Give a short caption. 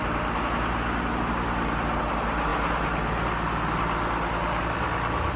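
John Deere 4755 tractor's six-cylinder diesel engine running steadily.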